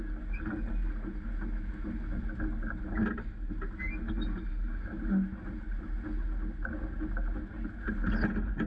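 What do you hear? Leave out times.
Water rushing and splashing along the hull of a Vaucluse Junior sailing dinghy under way, with wind rumbling steadily on the microphone and small knocks and slaps from the boat throughout.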